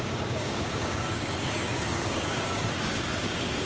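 Inside an auto-rickshaw: its small engine running steadily in dense city traffic, a constant din of engines around it.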